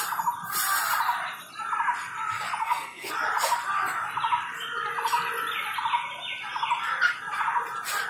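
Birds chirping and chattering, many short repeated calls overlapping, with a brief hissy rustle about half a second in.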